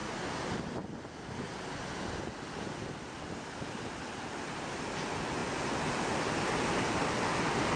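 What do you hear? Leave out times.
A large waterfall pouring over steep rock slabs, recorded right beside the falls: a loud, steady rushing.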